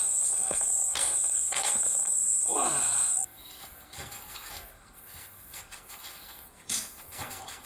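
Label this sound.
insects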